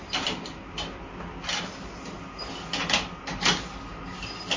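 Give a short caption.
Charge-cleaning sticks being slid in and out of a Konica photocopier's charger units to wipe toner off the charge grids, a run of irregular scrapes and clicks over a steady low hum.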